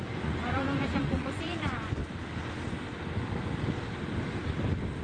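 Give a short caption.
Steady road noise from a moving motorcycle: wind rushing over the microphone together with the engine and tyres, with other traffic passing.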